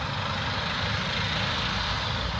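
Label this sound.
road traffic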